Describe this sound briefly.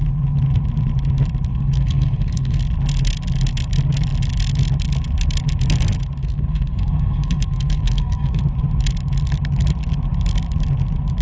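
Wind rushing over the microphone of an action camera on a moving road bike, a loud, steady low rumble, with frequent small clicks and rattles from the bike over the road and a faint steady whine underneath.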